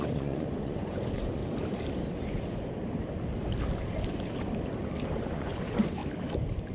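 Wind buffeting the microphone over the wash of the sea: a steady, low, rumbling noise, with a few faint ticks, the sharpest about five and a half seconds in.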